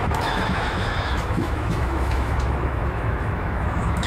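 Steady low background hum and hiss with a few faint ticks.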